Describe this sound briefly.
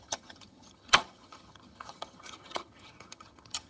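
Cardboard packaging handled by hand: a paperboard box insert being gripped and pried out, giving scattered light clicks and taps.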